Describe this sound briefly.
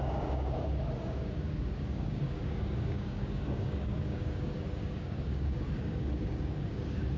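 RER A suburban train running along the track, heard from inside the carriage.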